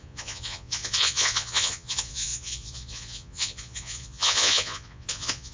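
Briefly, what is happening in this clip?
A 2020-21 Panini Hoops trading-card pack wrapper being torn open and crinkled, in uneven bursts of crackling rustle.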